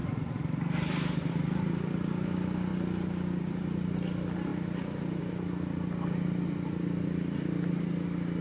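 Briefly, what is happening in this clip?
Steady low drone of a distant motor.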